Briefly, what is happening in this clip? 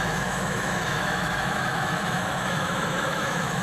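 Handheld butane gas torch burning steadily as its flame heats the copper refrigerant pipe on a fridge compressor, a continuous rushing hiss.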